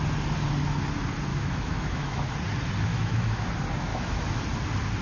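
Steady low rumble of road traffic with an engine hum that wavers slightly in pitch.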